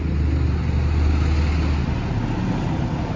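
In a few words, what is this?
vehicle engine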